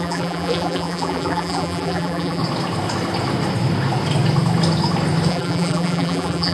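Straight razor scraping stubble off a face in short strokes: a string of small crackling ticks, over a steady low electrical hum.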